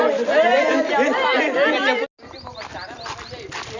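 Several young men's voices talking and calling out over one another, cut off abruptly a little past halfway. After that comes a quieter stretch with faint voices and a few light knocks.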